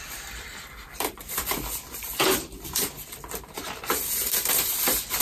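Plastic wrapping on a boxed book being picked at and torn open by hand: scattered crinkles and rustles, with a sharper crackle about two seconds in.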